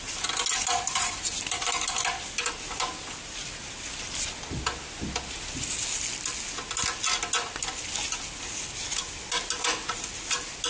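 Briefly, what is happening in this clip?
Metal combination spanner clicking and clinking on a steel handlebar bolt as it is turned and repositioned, in two runs of quick metallic taps.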